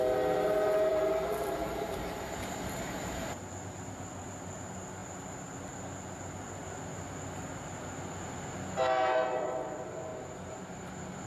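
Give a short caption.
Locomotive horn.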